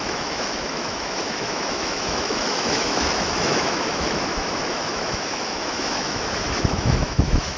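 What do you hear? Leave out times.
Steady rushing outdoor noise of wind and creek water. A few brief low thumps break through.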